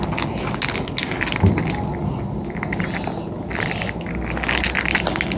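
Foil booster-pack wrapper crinkling with irregular crackles as hands work it open.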